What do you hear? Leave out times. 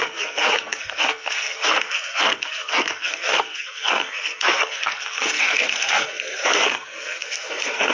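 Close-miked chewing of refrozen ice chunks coated in matcha and milk powder: a dense, irregular run of sharp crunches and cracks as the ice breaks between the teeth.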